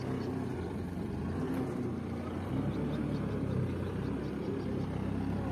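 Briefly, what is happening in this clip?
Diesel engine of an Isuzu Elf dump truck running steadily as the truck drives off over soft, rutted ground with a full load of fill soil.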